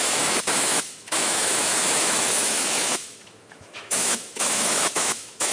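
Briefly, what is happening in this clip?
Gravity-feed paint spray gun on a compressed-air hose hissing in bursts as the trigger is pulled and released.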